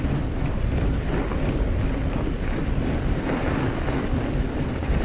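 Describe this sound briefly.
Fat bike riding along a snowy trail.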